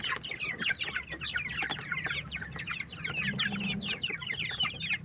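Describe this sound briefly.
A flock of chickens clucking and pecking at feed in a trough, with a dense, rapid clicking of many beaks.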